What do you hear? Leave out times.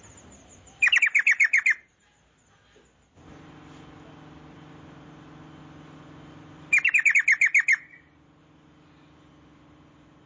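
Female yellow-vented bulbul (trucuk) calling.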